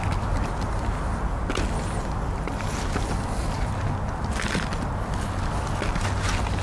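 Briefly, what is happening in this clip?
Gloved hands digging through and breaking apart a block of potting soil on a plastic tarp: soil crumbling and rustling, with scattered sharp knocks as red potatoes are picked out and dropped into a plastic saucer. A steady low hum runs underneath.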